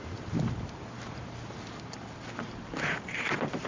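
Footsteps on grass and dirt with camera handling noise, a few soft knocks about half a second in and again near the end, over a faint low hum.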